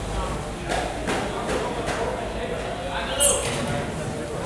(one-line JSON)
{"title": "Venice, Italy - fish market", "date": "2012-09-17 11:23:00", "description": "busy market activities, people, seagulls", "latitude": "45.44", "longitude": "12.33", "altitude": "1", "timezone": "Europe/Rome"}